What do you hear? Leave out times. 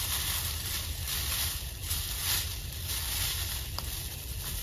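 Foil emergency blanket crinkling and crackling as it is shaken out and spread by hand, in irregular uneven rustles over a steady low rumble.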